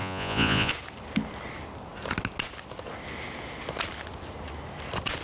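Bushcraft knife shaving a wooden stick in a chest-lever grip: short, sharp cuts of the blade through the wood, a quick cluster of three or four about half a second in, a pair about a second and a half later, then single strokes.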